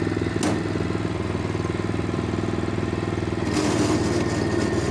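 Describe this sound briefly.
The small engine of a WADO FS403 walk-behind spreader running steadily just after start-up.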